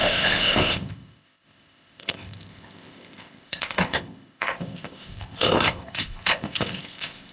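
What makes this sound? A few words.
drill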